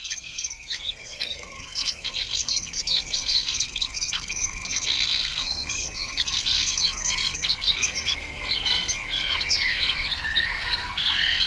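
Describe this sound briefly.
Dense chorus of many birds chirping, trilling and calling together.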